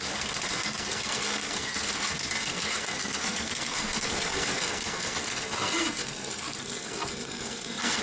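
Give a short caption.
Water from a faucet pouring into a plastic laundry tub and running down its drain, a test of the drain just cleared of a grease blockage.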